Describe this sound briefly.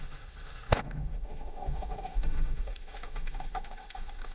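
Underwater water noise heard through a GoPro's waterproof housing while swimming: steady rushing and a low muffled rumble.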